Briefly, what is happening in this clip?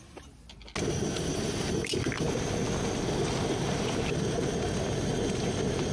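A pan of rice simmering in ramen broth over a camp stove.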